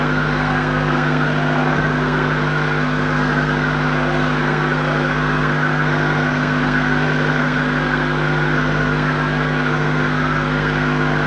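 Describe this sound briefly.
A steady machine-like hum: a low drone made of several steady tones over an even hiss, unchanging all through.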